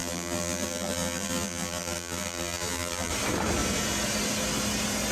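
Steady background hiss with a faint low hum, and a brief rustle or scrape about three and a half seconds in.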